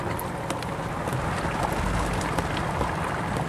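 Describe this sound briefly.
Steady rain falling on a boat, heard from inside its cabin, with scattered sharp ticks of individual drops.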